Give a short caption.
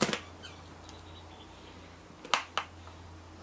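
Metal latches of an old vinyl-covered case clicking open, with scattered knocks as the case is handled on a metal bench.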